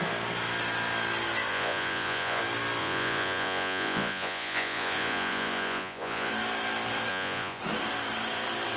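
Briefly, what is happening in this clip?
Concrete mixer running steadily, a loud mechanical hum with a slight wavering pitch and a few brief dips.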